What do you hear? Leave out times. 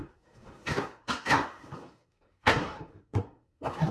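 Clatter of a plastic bucket and scrap wood being handled: a series of separate knocks and bumps, with two longer scraping, rustling stretches.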